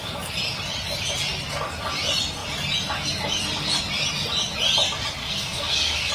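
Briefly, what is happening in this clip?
Small birds chirping and twittering continuously and faintly, many quick overlapping calls, with a low steady hum underneath.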